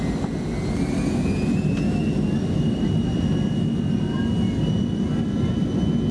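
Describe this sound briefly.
Jet airliner engines heard from inside the cabin during the takeoff roll, spooling up to takeoff thrust.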